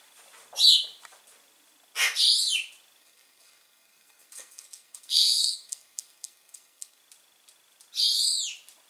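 Young pigeons giving short, high, squeaky calls, five in all, spaced a second or more apart; the last call falls in pitch. Faint light ticks sound in between.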